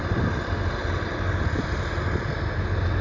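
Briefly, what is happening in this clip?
Diesel engines of an excavator and small crawler bulldozers running steadily in a low rumble, with scattered faint knocks and clanks.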